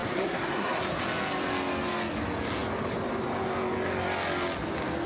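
A field of race cars running laps on an oval track, several engines sounding together at once, their pitch wavering up and down as cars pass.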